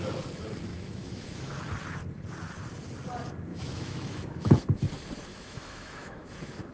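Airbrush hissing in stretches of a second or more with brief breaks, spraying paint onto a prop pizza slice. A sharp knock comes a little past four seconds in.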